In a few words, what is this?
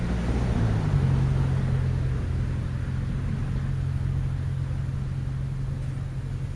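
vehicle engine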